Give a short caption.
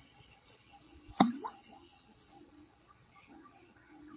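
Steady high-pitched drone of insects.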